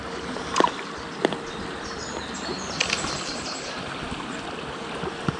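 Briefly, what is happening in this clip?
Shallow, gravel-bottomed burn flowing steadily over stones, with a few faint sharp clicks scattered through.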